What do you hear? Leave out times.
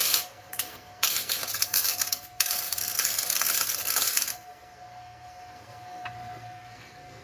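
MIG welder crackling and sputtering as it lays short spot and stitch welds on car body sheet metal.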